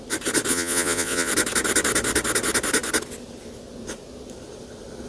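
Felt-tip marker scribbling on drawing paper in rapid back-and-forth strokes, filling an area with solid colour. It stops about two and a half seconds in, followed by a single faint stroke.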